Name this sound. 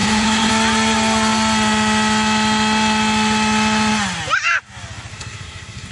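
chainsaw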